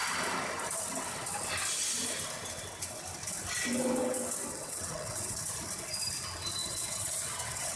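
Yaskawa robotic arc welding: the welding arcs crackling and sputtering steadily as they lay a bead, with a brief tone about three and a half seconds in.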